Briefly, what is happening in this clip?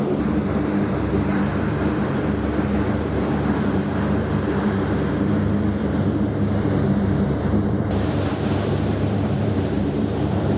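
Heavy military aircraft engines running: a loud, steady turbine drone with several low hum lines under a dense hiss.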